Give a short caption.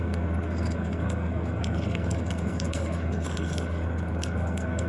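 Photocards being slid into clear plastic binder sleeves: scattered small crinkles and clicks of handled plastic over a steady low hum.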